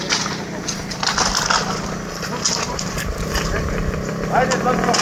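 Scattered sharp knocks and clinks over a steady low hum, with a short voice about five seconds in.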